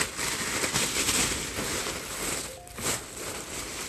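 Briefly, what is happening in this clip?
Thin plastic wrapping and a paper mailer crinkling and rustling as they are torn open and pulled off, uneven, with many short crackles.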